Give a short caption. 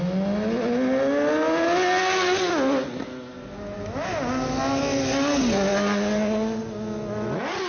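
Sport motorcycle engines accelerating hard, one bike after another. Each engine's pitch rises through the revs, drops at a gear change and climbs again, with the sound swelling and fading as each bike passes.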